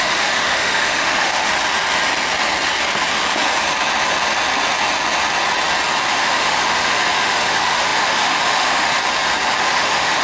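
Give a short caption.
Steady rushing noise of an electric fan or blower running, even in level with no breaks.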